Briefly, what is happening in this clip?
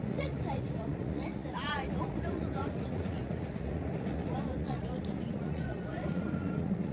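MBTA Red Line subway car running at speed through a tunnel, heard from inside the car: a steady, even rumble of wheels on rails and the car's motors.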